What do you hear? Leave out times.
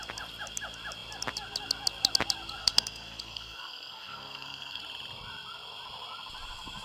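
Night-time tropical forest chorus: many frogs calling in short repeated notes over a steady high insect drone.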